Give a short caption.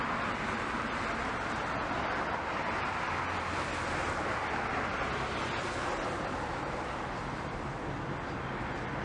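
Steam-hauled passenger train, Milwaukee Road 261's excursion, rolling over a highway overpass: steady wheel-on-rail noise with a clickety-clack as the passenger cars pass.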